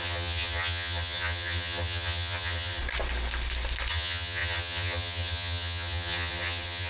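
Eggs frying in avocado oil in a pan: a steady sizzle with scattered sharper crackles and pops.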